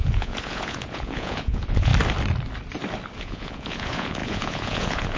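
Plastic boat shrink wrap crinkling and rustling as it is rolled up by hand into a bundle, in many short crackles, with gusts of wind rumbling on the microphone.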